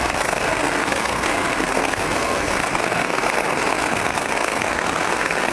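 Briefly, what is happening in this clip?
Model airplane's O.S. 40 glow engine running steadily, heard close up through a camera fixed under the fuselage.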